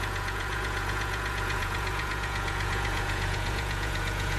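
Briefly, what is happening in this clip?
BMW N52 straight-six engine idling steadily, with a fast, light ticking over the hum: the N52 hydraulic lifter tick.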